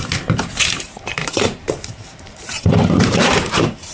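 Crinkling and rustling of a diamond-painting canvas being handled and measured with a metal ruler: a run of short, irregular scrapes, with a heavier bout of handling about three seconds in.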